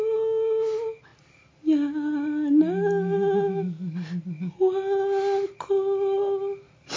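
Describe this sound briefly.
A woman humming a slow, lullaby-like tune in short phrases of a few held notes, with pauses between phrases.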